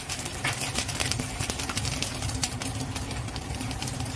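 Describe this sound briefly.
Oil crackling faintly in a hot nonstick frying pan.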